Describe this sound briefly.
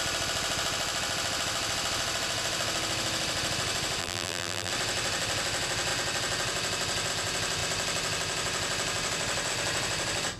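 Powered pump of a body-straightening puller running, a loud, steady, rapid mechanical rattle as the rear of a car body is pulled.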